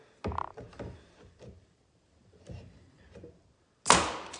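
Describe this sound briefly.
Pneumatic brad nailer firing brads into a wooden frame corner.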